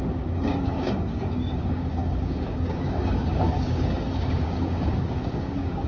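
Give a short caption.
Large Volvo crawler excavator running under load, its diesel engine and hydraulics droning steadily as it swings and digs into broken stone.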